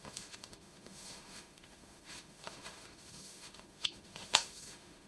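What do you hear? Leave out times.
Paper cutouts being shifted and pressed onto a planner page by hand: faint rustling and small taps.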